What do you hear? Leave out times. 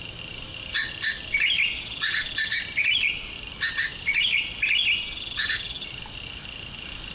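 Yellow-vented bulbul singing.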